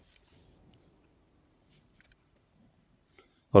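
A cricket's faint, steady high-pitched trill in an otherwise quiet room, with a man's voice starting again just before the end.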